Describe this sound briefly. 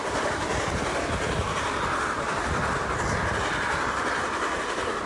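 Heritage passenger train carriage rolling along the track, heard from an open carriage window: a steady rumble and clatter of wheels on the rails.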